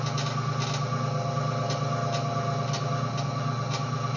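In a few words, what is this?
pottery wheel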